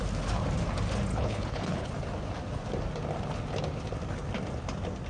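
2006 Chevrolet Kodiak C5500's Duramax 6.6L V8 turbo diesel running as the truck drives off across gravel, its tyres crunching and popping the stones. The engine fades as it moves away.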